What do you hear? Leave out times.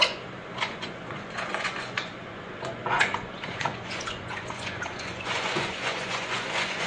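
Water sloshing and splashing as a plastic gold pan of paydirt is worked in a tub of water. There are stretches of steady swishing, broken by sharp splashes and drips as water and material run off the pan's rim.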